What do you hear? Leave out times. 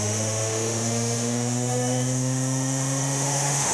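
Cars driving through a rain-wet intersection, their tyres hissing on the water-covered road.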